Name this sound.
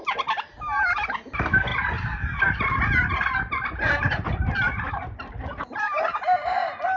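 chicken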